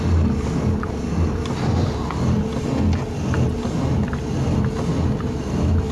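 Toyota Rush engine idling, a steady low rumble heard in the driver's footwell, with a few faint light ticks while the steering is turned. No creaking comes from the steering column bushing, which has just been sanded and greased to cure its creak.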